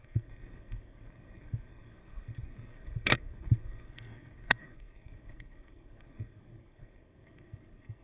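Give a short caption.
Mountain bike riding fast down dirt singletrack: tyres rumbling on the trail and the bike rattling over bumps.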